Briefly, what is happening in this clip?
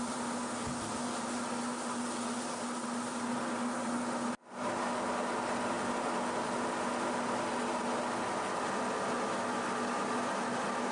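Kronen GEWA 2600V vegetable washing machine running: a steady motor and pump hum under a dense rush of churning, splashing water.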